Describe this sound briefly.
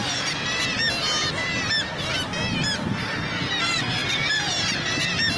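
Black-legged kittiwakes calling at a nesting colony: many overlapping short calls with rising-and-falling notes, one after another throughout.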